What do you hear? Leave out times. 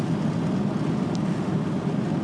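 Steady low drone of a VW Transporter T5 van driving along a road, its engine and tyre noise heard from inside the cab.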